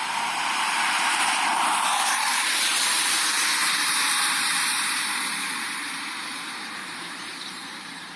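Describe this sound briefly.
A car passing on a wet asphalt road, its tyres hissing through the surface water.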